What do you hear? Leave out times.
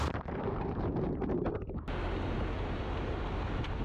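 Loud rushing wind noise buffeting the microphone, changing abruptly a couple of times as clips cut.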